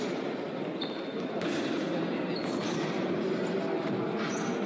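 Steady din of many voices and movement filling a large sports hall, with a few short high squeaks.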